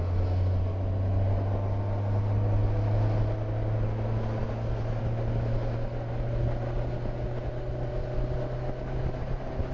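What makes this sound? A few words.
motorcycle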